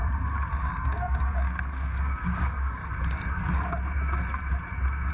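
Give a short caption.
Wind buffeting a boat-mounted action camera's microphone and water rushing and splashing past a foiling Moth Mach 2 dinghy's hull and foil strut.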